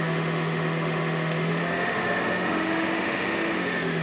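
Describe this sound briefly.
1930s Hoover Model 900 commercial upright vacuum cleaner switched on.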